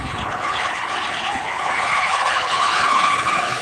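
Rear tyres of a U-Haul rental pickup truck squealing as it spins a smoky burnout. The wavering squeal over a rushing skid noise swells to its loudest near the end.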